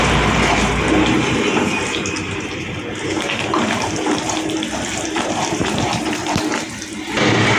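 Gram flour and oil frothing and sizzling in a pan while a wooden spatula stirs and scrapes through it; the hiss eases about a second in and comes back louder near the end, with one sharp click shortly before.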